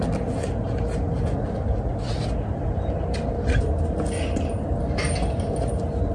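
Hook-and-loop straps on a pony's travel boots being pulled open and fastened: short, irregular scratchy rips and rustles over a low steady rumble.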